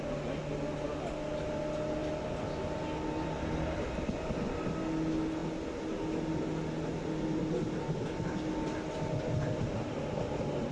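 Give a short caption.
Seibu 2000 series electric train heard from inside the car: running noise of wheels on rail, with the hum of the traction motors and gears.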